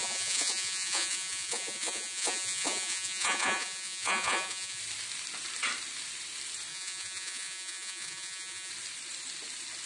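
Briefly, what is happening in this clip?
Onions, green chilies and whole spices sizzling as they fry in an iron kadai, with a metal spatula scraping and clacking against the pan as they are stirred.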